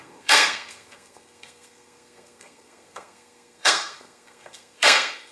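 Land Rover Defender rear door lock mechanism clacking as it is worked by hand: three sharp clacks, about half a second in, about four seconds in and about five seconds in, with fainter ticks between. The lock is faulty, which the owner suspects is a spring come off inside.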